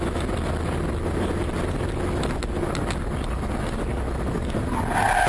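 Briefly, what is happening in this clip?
A car in motion at speed, with loud, steady engine and road noise heavy in the low end.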